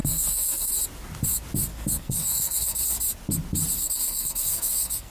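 Chalk writing on a chalkboard: a run of short, scratchy strokes with light taps as a word is written out, with a couple of brief pauses between strokes.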